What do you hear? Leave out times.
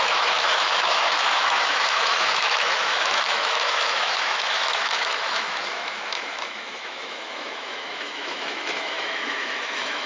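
OO gauge model train running along the track, its wheels rattling on the rails.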